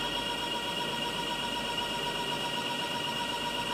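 CNC machine running with a steady high-pitched whine of several tones at once over a hiss of machine noise, as its boring tool works inside a bore.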